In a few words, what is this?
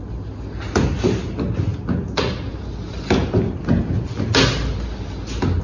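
squeegee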